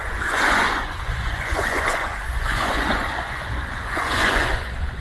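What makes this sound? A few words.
waves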